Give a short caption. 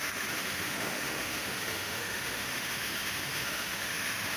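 1934 Aveling & Porter AD class steam road roller running as it moves across the grass, under a steady rushing noise.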